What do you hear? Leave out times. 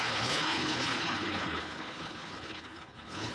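Car exhaust and engine running unevenly at idle during water decarbonizing, misfiring a little: the engine speed wavers up and down.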